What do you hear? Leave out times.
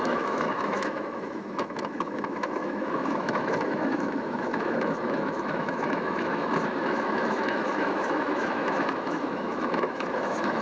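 Garden-railway model locomotive running on its track, its electric motor and gears giving a steady whine.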